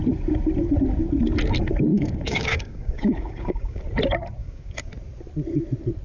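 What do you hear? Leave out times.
Underwater sound picked up by a submerged camera: a low rumble of moving water with scattered sharp clicks.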